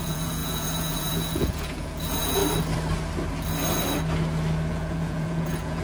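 Boat under way: a steady low hum under a rushing noise, with two brief louder swells carrying a thin high tone about two and three and a half seconds in.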